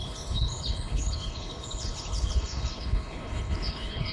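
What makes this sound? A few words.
goose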